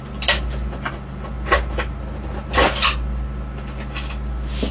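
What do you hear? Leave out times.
Irregular clicks and crackles of plastic packaging being handled as a small plastic Dragon Ball accessory is worked free of it, over a faint steady hum.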